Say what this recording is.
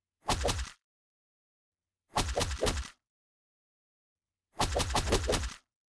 Sound effects > Human sounds and actions
kick w bone crunch inspired by tmnt 2012 w whoosh
sounds of punches inspired by tmnt 2012 w combo punches.
swoosh, martial-arts, crunch, fighting, kill, combat, brawl, break, whip, air, TMNT, karate, punch, hit, jeffshiffman, kung-fu, fight, battle, melee, hand-to-hand, combo, martialarts, bone, fist, kick, hand, fighter, ninjutsu, punching, attack